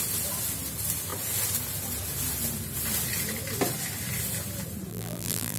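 Plastic rubbish bag rustling and crinkling as a dustpan is pushed into its mouth and sweepings are brushed in with a broom.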